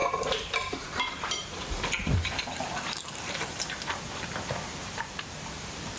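Close-miked wet chewing and mouth smacks, with many small crackly clicks, then sips and swallows of juice from a glass in the second half.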